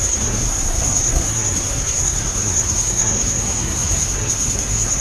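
Crickets chirping in a steady, rapid, high-pitched trill of even pulses, over a low background rumble.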